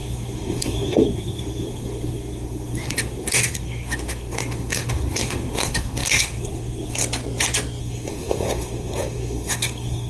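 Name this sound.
scissors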